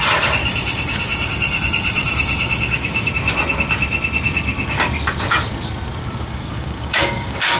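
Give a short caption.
Steel tension-control-rod mount plate and its bolt and bushing being handled and set against a steel lower control arm during a test fit: scattered metal clinks and scrapes.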